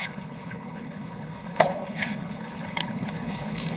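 Steady rumble of wind and wet-road noise from a bicycle ride in the rain, picked up by an action camera. A sharp knock comes a little under two seconds in and a lighter click about three seconds in.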